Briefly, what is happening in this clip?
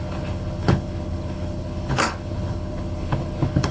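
Plastic clips of an Acer Aspire 3 laptop's base cover snapping free as a plastic pry tool is worked along the seam: a series of sharp, uneven clicks.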